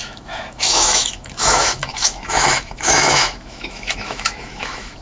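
Eating instant ramen noodles: four short, airy slurps between about one and three and a half seconds in, then quieter chewing.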